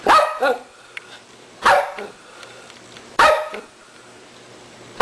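A dog barking: four sharp barks about a second and a half apart, the first followed by a shorter second yelp.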